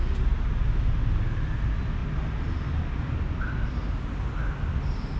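Steady street ambience of road traffic, a continuous low rumble, with a few faint short high chirps.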